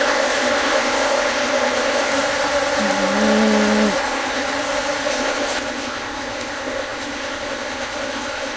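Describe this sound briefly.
Many Japanese honey bees buzzing loudly and steadily in flight around a bee ball that has engulfed a giant hornet queen, the excited wing hum of a colony in a defensive balling attack.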